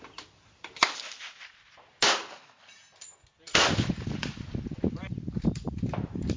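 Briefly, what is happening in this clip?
Pistol shots on an open range.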